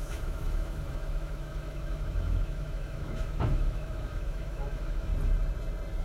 train, toilet drain, Moscow to Voronezh
Toilet drain in a wagon
train, toilet, rail, wagon, railway, drain, passenger-wagon